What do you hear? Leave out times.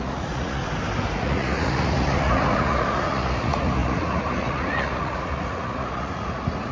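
City street traffic.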